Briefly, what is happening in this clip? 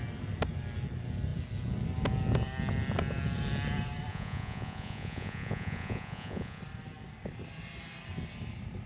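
Yamaha go-kart engine running as the kart laps the track, its pitch sliding up and down as it speeds up and slows for corners.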